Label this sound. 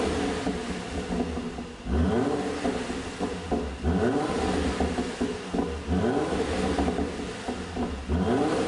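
car exhaust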